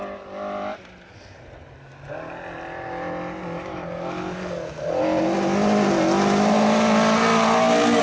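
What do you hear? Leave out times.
Historic rally cars at full speed on a stage, one after another.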